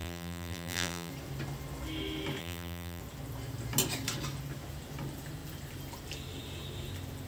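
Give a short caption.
Steel cookware clinking: a few single metallic clinks.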